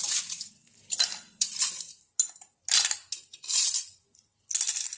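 Ice cubes dropped one after another into a glass jug of phalsa berries and water, each one clinking against the glass: about half a dozen sharp clinks.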